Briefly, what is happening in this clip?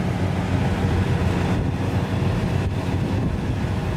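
Kubota DC-70 Plus rice combine harvester running while it cuts and threshes: its diesel engine and threshing machinery make a loud, steady drone.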